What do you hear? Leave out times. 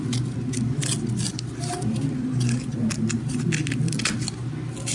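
Hands handling pieces of corrugated cardboard and pushing a thin stick through cardboard discs: scattered rustles, scrapes and sharp clicks.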